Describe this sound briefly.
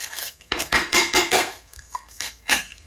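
Irregular crisp crackles and clicks of crunchy slime packed with foam beads being pressed by fingers, with softer scratching of a thin tool scraping pressed eyeshadow out of a plastic makeup palette.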